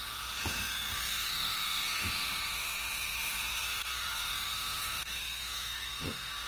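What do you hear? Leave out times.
Electric hair clippers running with a steady buzz while cutting short hair up the back of a child's head.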